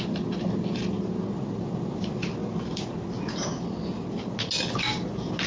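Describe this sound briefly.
Light plastic clicks and taps from a KF102 folding drone being handled and moved on a table, over a low steady hum.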